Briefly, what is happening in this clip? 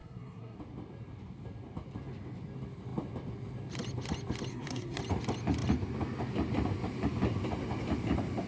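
Hakone Tozan Railway electric train passing over a level crossing: a low running hum under rhythmic clacking of the wheels over the rail joints.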